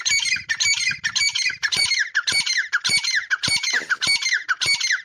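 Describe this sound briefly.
Grey francolin (teetar) calling.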